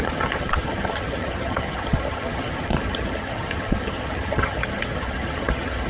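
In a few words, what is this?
ambience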